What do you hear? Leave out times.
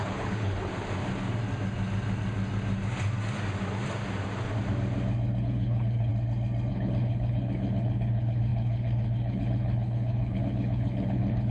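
Oldsmobile 455 V8 running just after being started, heard from under the hood with a dense mechanical hiss and clatter.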